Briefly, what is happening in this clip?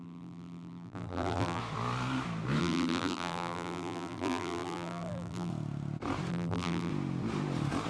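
Dirt bike engines revving hard and dropping back, again and again, the pitch climbing and falling with each burst of throttle. The sound changes abruptly several times, with quieter stretches in between.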